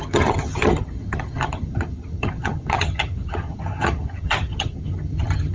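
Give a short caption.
Thin clear plastic packaging tray crinkling and clicking in irregular bursts as a headset is worked free of it by hand, over a steady low hum.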